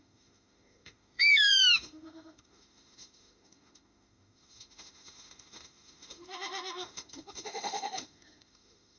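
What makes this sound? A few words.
parakeet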